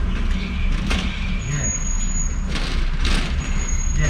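Low steady rumble of an idling vehicle engine, with faint voices in the background.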